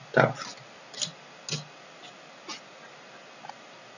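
A few faint computer keyboard keystrokes, single separate clicks about half a second apart, typing a short word.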